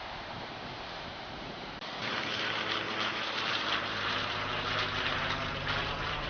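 Wind noise on the microphone. About one and a half seconds in it gives way abruptly to a single-engine propeller plane flying overhead, its engine a steady drone.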